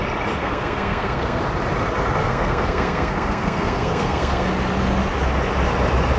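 Trolleybus driving by: a steady rumble with faint thin whining tones over it, growing a little louder toward the end.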